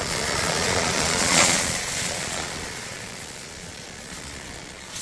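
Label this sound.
ocean waves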